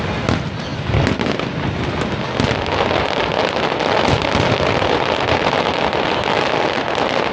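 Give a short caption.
Aerial fireworks shells bursting in a rapid series of sharp bangs.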